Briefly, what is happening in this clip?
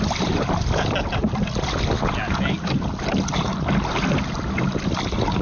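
Wind noise on the microphone over choppy lake water splashing and slapping against the hull of a moving Kevlar canoe, with frequent small slaps all through.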